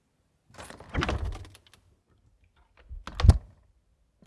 Sound effects > Objects / House appliances
Fridge open/close
Stereo recording of fridge opened and closed